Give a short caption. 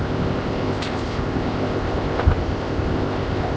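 Steady rumble of an Amtrak passenger train riding at speed, heard from inside the coach as wheel and track noise, with a few faint high clicks along the way.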